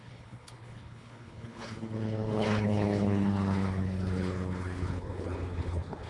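Low-flying crop-duster airplane passing overhead: its propeller drone swells to a peak about two and a half seconds in, then fades as it flies off, the pitch dropping slightly as it goes by. Wind buffets the microphone near the end.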